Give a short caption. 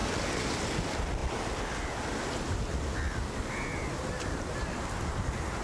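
Small waves breaking and surf washing through the shallows, loud and steady, with wind buffeting the microphone.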